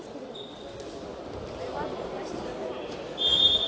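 A referee's whistle in a wrestling hall: a brief peep about half a second in, then a longer, louder blast near the end. Under it, a murmur of voices in the hall and soft thuds of the wrestlers on the mat.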